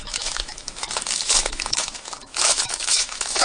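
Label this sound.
card pack wrapper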